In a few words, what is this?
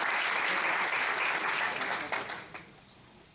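audience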